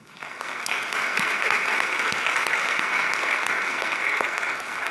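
Audience applauding, building up over the first second and then holding steady, with single sharp claps standing out.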